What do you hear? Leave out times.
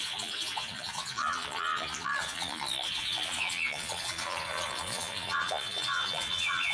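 Small birds calling in the trees: short chirps, often in quick groups of two or three.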